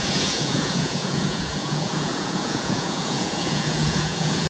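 Airbus A320-214's CFM56 jet engines running steadily, a loud rushing roar with a low hum, as the airliner stands lined up on the runway for takeoff. The sound cuts off abruptly near the end.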